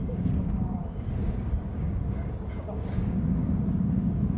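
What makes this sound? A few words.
ambient noise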